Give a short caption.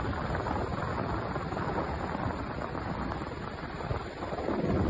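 Helicopter in flight heard from the open cabin door.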